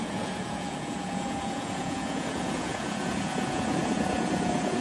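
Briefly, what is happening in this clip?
Airbus AS350 B2 AStar helicopter's turbine engine and main rotor running on the ground, a steady whine over a dense rush.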